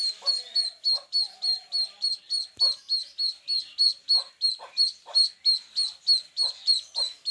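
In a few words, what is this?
duckling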